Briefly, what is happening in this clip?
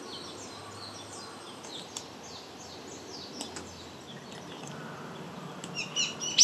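Wild songbirds chirping and calling in a forest: scattered short high notes over faint steady background hiss.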